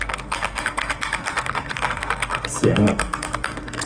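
Keychron K2 mechanical keyboard with red switches, its keys pressed rapidly by fingers: a fast run of keystrokes, about ten a second, that sound very solid.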